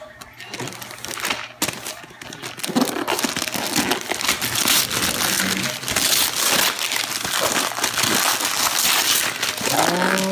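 Gift-wrapping paper being torn and crumpled in a run of irregular crinkles and rips. About nine and a half seconds in, a person gives a short, hummed voice sound that rises and falls.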